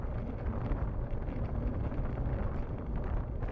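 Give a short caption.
Steady wind rumble on the microphone of a Cycliq Fly12 bike camera, riding at about 40 km/h, with a few faint ticks.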